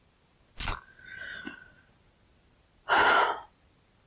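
A sharp mouth click about a second in, then a woman's short sigh a little after three seconds.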